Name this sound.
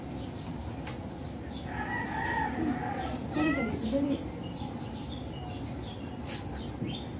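rooster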